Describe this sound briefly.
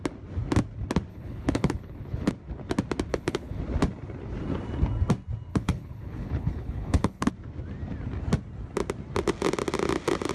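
Aerial fireworks finale.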